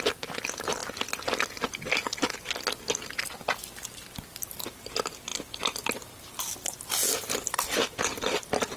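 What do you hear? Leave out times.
Close-miked eating of crispy fried food, a fried cream cheese ball among it: crisp bites and steady crunchy chewing throughout.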